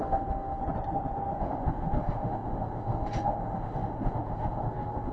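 Osaka Metro 400 series electric train running at speed, heard from inside the front of the car: a steady rumble of wheels on rail with a thin, steady motor whine.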